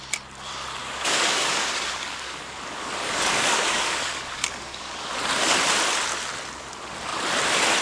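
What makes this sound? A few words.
waves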